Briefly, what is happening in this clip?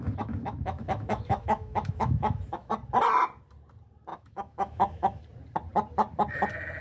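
A hen's egg-laying cackle.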